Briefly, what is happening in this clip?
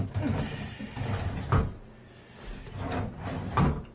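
Wooden vanity drawer being fitted back onto its runners and pushed shut: a series of sharp wooden knocks with scraping slides between them.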